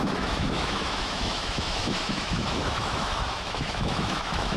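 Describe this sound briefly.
Wind rushing over the microphone as a mountain bike descends fast, its tyres rolling through dry fallen leaves.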